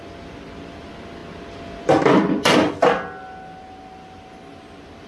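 Three loud scuffs right at the microphone, packed into about a second near the middle, typical of handling noise or something brushing close to the mic. Beneath them runs a faint steady hum.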